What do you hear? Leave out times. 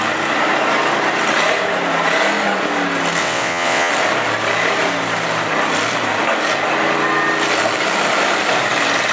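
Several demolition-derby cars' engines revving hard together, their pitch rising and falling as they drive and ram, over the noise of spinning tyres. Now and then metal bodies crash together.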